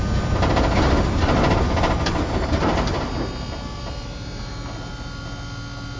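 Cabin noise inside a London double-decker bus: rumble with light rattles for about four seconds, then it drops off, leaving a steady electric hum.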